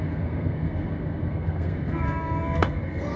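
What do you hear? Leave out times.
Steady low engine hum.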